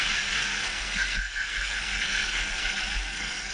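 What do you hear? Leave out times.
Go-kart engine running under load from the driver's seat, its revs rising and falling in long swells as it accelerates and backs off through the corners, with a steady low rumble underneath.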